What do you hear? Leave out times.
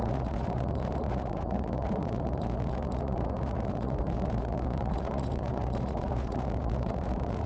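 Mercedes-Benz C63 AMG at high speed, heard inside the cabin: steady tyre and wind noise over the V8's drone.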